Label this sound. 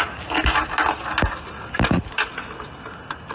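air ratchet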